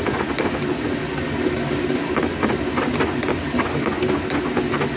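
A metal utensil clicking and scraping against a ceramic bowl while stirring a thin flour-and-egg-yolk batter, in quick irregular taps as the lumps are mixed out, over a steady low hum.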